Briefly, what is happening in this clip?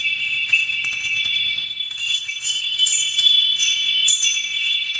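Wind chimes ringing faintly: many light strikes whose high tones ring on and overlap.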